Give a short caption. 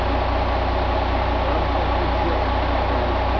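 2003 Caterpillar C12 inline-six diesel engine running steadily at an unchanging speed.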